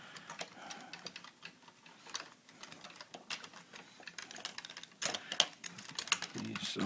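Plastic parts of a large Transformers toy clicking and snapping as they are handled and moved into place: a quick, irregular run of small clicks.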